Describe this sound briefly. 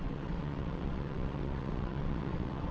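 Steady low drone of an idling truck engine.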